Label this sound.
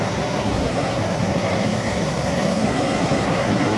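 construction machinery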